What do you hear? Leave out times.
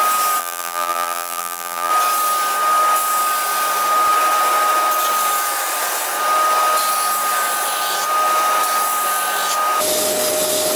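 Stationary belt sander running with a steady high whine, as a thin hardwood board is pressed against the belt and sanded, the rasping coming and going.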